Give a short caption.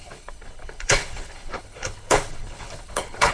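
Drive power connectors and IDE ribbon cables being unplugged inside a steel desktop PC case. The sound is a string of irregular sharp plastic clicks and knocks with cable rustling between them.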